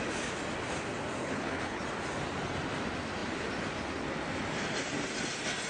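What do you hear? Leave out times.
Double-stack intermodal freight train's well cars rolling past, steel wheels on rail making a loud, steady noise with occasional clicks.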